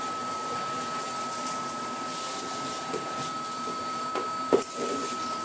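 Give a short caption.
Cordless Numatic tub vacuum running steadily at full suction, a constant whine over a hiss of rushing air, while its floor tool is pushed over laminate. Scattered sharp clicks and rattles come from debris being sucked up the hose.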